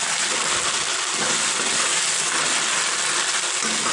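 Sliced onions and tomatoes sizzling steadily in oil in a kadai as a spatula stirs them through the frying masala, with one sharp click near the end.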